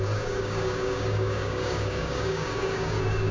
Maribor, Slovenska ulica, laundry - cleaning machines
recorded at the open window of a laundry, noisy cleaning machines from the laundry
(SD702, DPA4060)
Maribor, Slovenia, 3 August, ~12:00